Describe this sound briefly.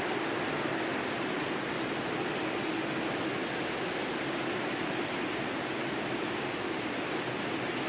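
Heavy rain pouring down: a steady, loud rush of rain.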